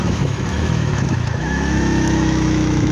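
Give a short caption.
Small motorcycle engine running while being ridden.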